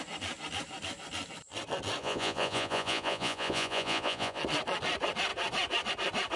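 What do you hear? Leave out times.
Hand saw cutting across a thick green bamboo culm, steady back-and-forth strokes.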